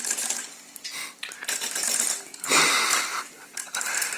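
Metal crutches clicking and rattling as they are handled and set down, with a louder burst of noise about three seconds in.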